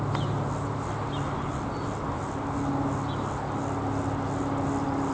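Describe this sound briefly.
Classic electromechanical warning bell of a Czech level crossing ringing in an even, steady rhythm while the crossing is active, with a low steady hum underneath.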